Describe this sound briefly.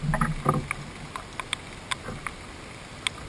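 House sparrow pecking and moving about on a wooden feeder close to the microphone: irregular sharp beak taps and clicks.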